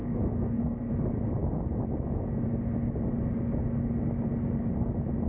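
Motorcycle cruising at a steady speed: an even engine hum under heavy wind buffeting on the microphone.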